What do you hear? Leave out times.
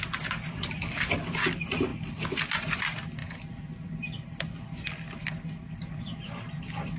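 Dogs shuffling about on a vinyl plank floor, their claws making quick clicks and taps in several spells.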